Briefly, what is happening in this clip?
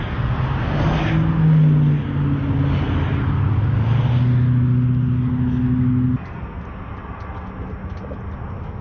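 Vehicles passing on the highway over a steady low engine hum.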